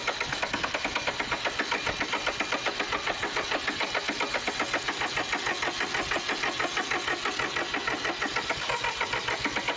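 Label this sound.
tractor engine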